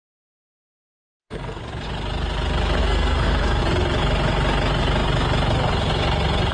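Silence for about a second and a half, then an engine running steadily at idle, a constant rumble with hiss that swells in and holds level.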